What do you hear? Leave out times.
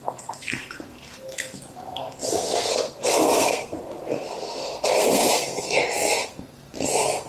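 Instant cup noodles slurped up with chopsticks: several long, airy slurps.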